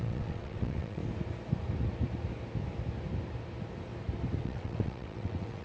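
Steady low rumble of room noise with many irregular low thumps.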